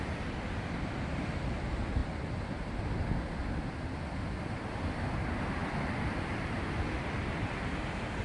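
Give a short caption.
Heavy surf from a rough sea breaking and washing up the beach: a steady rush of waves and foam that never lets up.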